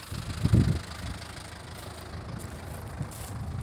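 Ursus C-360 tractor's four-cylinder diesel engine running steadily, with a short low thump a little under a second in.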